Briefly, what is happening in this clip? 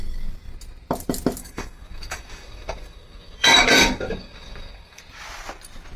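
Clinks and knocks of kitchenware being handled on a stone worktop.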